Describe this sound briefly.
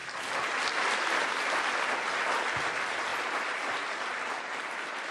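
Audience applauding.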